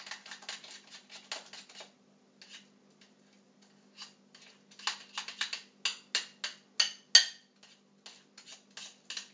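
A hand utensil beating Crisco shortening to fluff it in a glass bowl, clicking and scraping against the bowl in irregular quick bursts. The knocks thin out briefly, then come loudest about halfway through.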